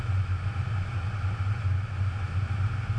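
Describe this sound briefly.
Wind rushing over a helmet-mounted GoPro as the helmet falls through the air on its own after coming off a skydiver. A steady, loud rumble of buffeting air.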